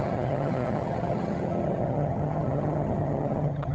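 CFMoto CF-800 side-by-side's V-twin engine running under steady load as it pushes through deep mud and water, with splashing mud. Near the end the engine note drops and a single sharp click sounds.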